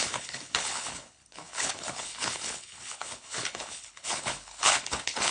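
Plastic bag crinkling and rustling as an embroidery kit is slid back into it, in irregular spurts with a brief lull about a second in.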